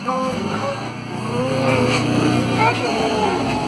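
Scooter engine running as the scooter rides up close, a steady low hum that grows louder about a second in and drops away near three seconds.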